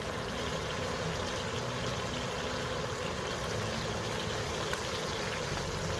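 Chicken pieces and sliced vegetables sizzling steadily in oil on a hot griddle, with one sharp tick about four and a half seconds in.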